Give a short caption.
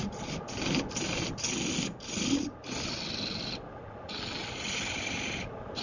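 Turning tool cutting a spinning redwood vase blank on a wood lathe, a hissing, scraping cut as shavings peel off.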